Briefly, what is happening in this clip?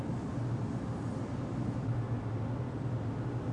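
Industrial exhaust fan running steadily.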